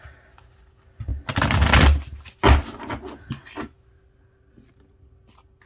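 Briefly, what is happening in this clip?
A deck of oracle cards being shuffled by hand.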